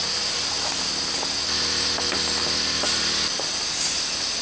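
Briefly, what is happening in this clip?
Steady high-pitched insect chorus buzzing without a break.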